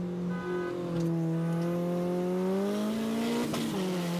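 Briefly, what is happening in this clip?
Turbocharged four-cylinder car engine heard from inside the cabin, accelerating hard in a rolling race. The pitch holds steady.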